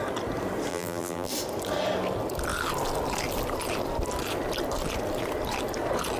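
Close eating sounds: spicy Samyang cheese ramen noodles being slurped and chewed, along with fried chicken being bitten and chewed, in many short irregular wet clicks and smacks.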